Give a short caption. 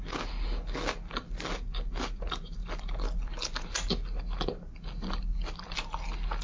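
Close-miked eating: crunching bites of a crisp rice cake topped with smashed avocado and of a pickle, with many small wet mouth clicks of chewing in between.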